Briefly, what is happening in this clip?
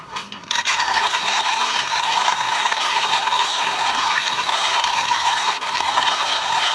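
Hand-cranked box coffee grinder grinding beans: steady grinding from the turning crank.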